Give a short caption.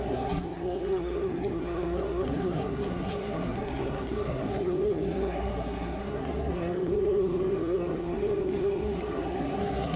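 Hyundai HX210AL excavator's diesel engine running steadily at working speed.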